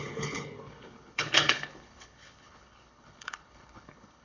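Handling noise as a circuit board and small tools are moved on a work surface: a scraping rattle in the first second, a louder clatter about one and a half seconds in, then a couple of light clicks.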